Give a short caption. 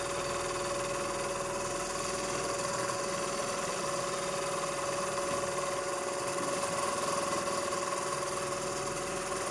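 Richpeace automatic template sewing machine running steadily, stitching while its gantry drives the clamped template, with a steady pitched mechanical hum.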